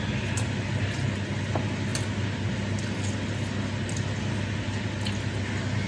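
Close-up eating sounds: chewing and fingers gathering and pressing cooked rice on a tray, heard as a few faint soft clicks and squishes over a steady low hum.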